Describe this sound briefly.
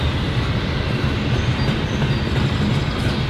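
Freight train cars of an eastbound Norfolk Southern intermodal train rolling steadily past, with a continuous rumble and wheel clatter and a faint high wheel squeal.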